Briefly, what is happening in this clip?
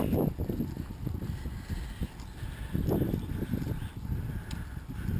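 Wind buffeting the microphone of a camera moving along the road: a low, irregular rumble that swells and fades.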